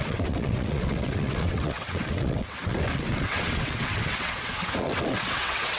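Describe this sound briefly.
Wind buffeting the microphone with a steady low rumble, over the hiss and scrape of skis sliding on snow.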